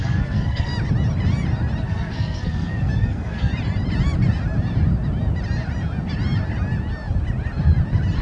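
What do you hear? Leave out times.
A flock of birds calling together in a dense, continuous chorus of short, overlapping honking calls, over a steady low rumble.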